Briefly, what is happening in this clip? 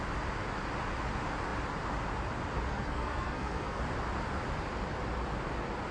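Steady low rumble of city road traffic.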